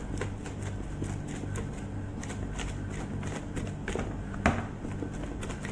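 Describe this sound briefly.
Plastic-gloved hands rubbing seasoning into raw chickens on a metal baking tray: irregular crinkling of the glove with small wet slaps and taps, over a steady low hum.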